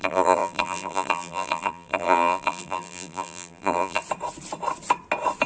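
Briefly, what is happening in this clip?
Hand-held stone muller (batta) knocking and scraping against a flat stone grinding slab (sil) as garlic cloves are crushed, in irregular runs of quick strokes with short pauses.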